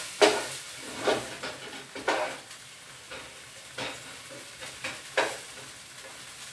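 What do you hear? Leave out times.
Garlic and mushrooms sizzling in a frying pan while a utensil stirs them, scraping and knocking against the pan in irregular clicks.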